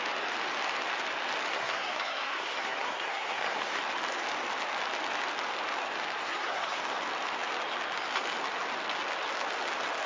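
Steady, even hiss of light drizzle falling on wet paving.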